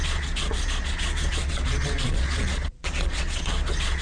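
Rapid, even rasping strokes of hand-sanding or scraping on a dry tree root, about five strokes a second, breaking off for a moment about three seconds in.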